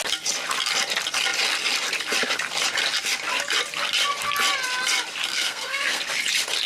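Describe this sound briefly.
Water pouring and splashing into a clay bowl over whole climbing perch as they are rinsed and scrubbed by hand. The pouring stops briefly a few times in the later part.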